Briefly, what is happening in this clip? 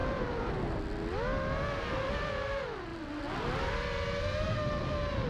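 The Skitzo brushless motors and 5-inch propellers of a QAV-R FPV racing quadcopter, heard from its onboard camera: a buzzing whine whose pitch rises and falls with the throttle.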